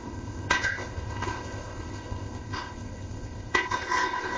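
Metal ladle stirring mutton frying in ghee and yogurt in an aluminium pot, with a steady sizzle underneath. The ladle knocks against the pot three times, the louder knocks about a second in and near the end ringing briefly. The mutton is at the bhuna stage, being fried until the yogurt's water cooks off.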